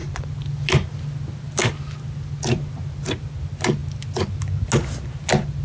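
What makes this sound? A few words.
slime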